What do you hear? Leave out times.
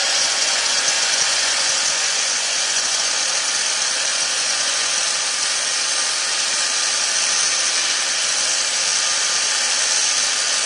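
A few faint handling clicks.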